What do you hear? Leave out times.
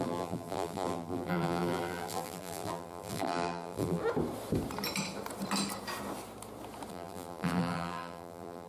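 Wrenches clanking and knocking against a cast-iron radiator's brass valve fitting as the valve is wrenched loose; the fitting is seized by rust and paint. A series of sharp metallic clinks and knocks.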